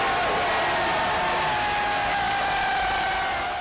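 A large crowd cheering and shouting, with a long held note slowly falling in pitch above the noise. It fades just before the end.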